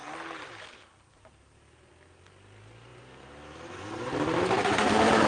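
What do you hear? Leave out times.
Rally cars driven hard past one after another: engines revving high and changing gear, pitch rising and falling as each one passes, with tyres skidding on loose gravel.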